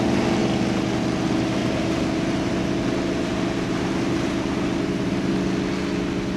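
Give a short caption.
Formula speedboat's engine running at speed as the boat accelerates past.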